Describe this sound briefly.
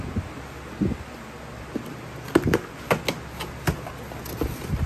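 Cardboard shipping box being opened by hand: the cardboard is handled and the flaps pulled up.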